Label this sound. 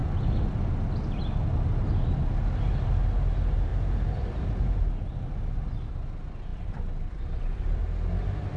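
car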